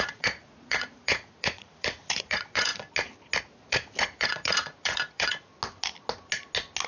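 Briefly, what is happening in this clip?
Fast, steady drumming.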